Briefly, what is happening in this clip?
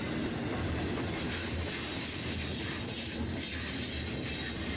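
Double-stack intermodal well cars rolling past: a steady rumble of steel wheels on rail, with high-pitched wheel squeal rising and fading over it.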